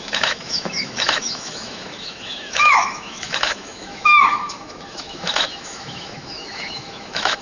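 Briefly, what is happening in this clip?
Wild birds chirping and calling.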